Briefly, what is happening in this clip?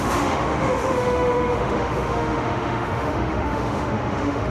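Metro train running, heard from inside a passenger carriage: a steady rumble of wheels and car body with a faint, even whine.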